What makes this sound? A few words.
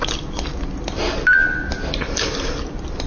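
clicks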